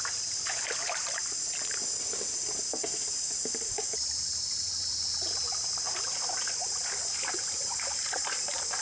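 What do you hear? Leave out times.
A steady, high-pitched chorus of insects over a shallow stream.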